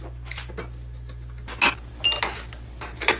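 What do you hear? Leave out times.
Powder-coated steel parts and aluminium rollers of a belt grinder being handled and fitted by hand: light metal clinks, taps and scrapes.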